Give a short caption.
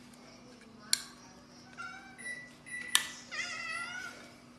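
Cats meowing several times in short calls. Three sharp metallic clicks from the ring-pull of a tin can of cat food being lifted are the loudest sounds.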